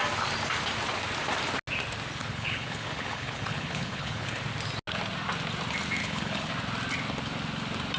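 Steady outdoor background hiss with a low hum and scattered small clicks, broken twice by a brief dropout. Near the end a single sharp knock as a cleaver cuts through a fried egg ball onto a wooden chopping board.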